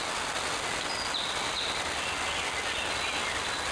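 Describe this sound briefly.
Scattered woodland birdsong, many short chirps and calls, over the steady hiss of a trail camera's built-in microphone.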